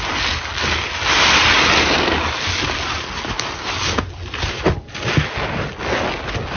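Wet sponge squeezed and kneaded by rubber-gloved hands in thick soap lather: squelching and a hissing crackle of foam, loudest about a second in, with a few short sharp squishes later.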